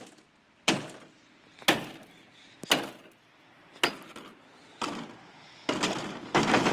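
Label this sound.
hammer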